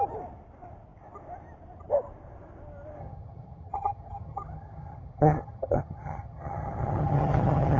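A small dog gives a few brief, faint whimpers and yips. From about six and a half seconds in, a steady low noise rises and holds.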